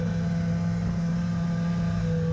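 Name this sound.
snowmobile engine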